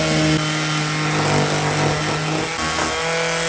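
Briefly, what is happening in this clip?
Cordless reciprocating saw cutting through the painted pine of a dresser.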